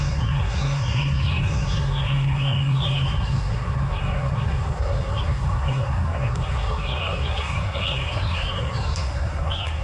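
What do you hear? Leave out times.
Wild birds chirping and singing, many short calls overlapping.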